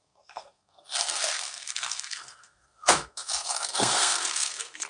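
Crinkly rustling of sarees being handled and unfolded, in two stretches, with a single sharp knock about three seconds in.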